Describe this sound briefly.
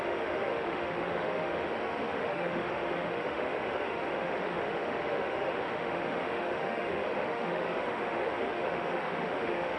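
Steady, unchanging machinery-like noise of a railway station platform.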